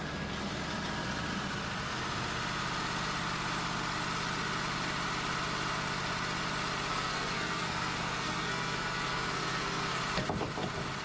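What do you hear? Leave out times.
Wood-Mizer LT35 sawmill's engine running steadily at an even speed.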